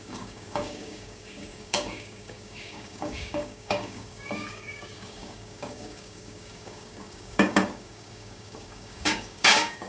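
A wooden spatula stirs cauliflower florets and potato pieces in a nonstick kadai, scraping and knocking against the pan over a low sizzle. The loudest knocks come near the end.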